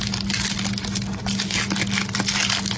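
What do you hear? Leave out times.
The plastic wrapper of a football trading-card pack being torn open and crinkled by hand.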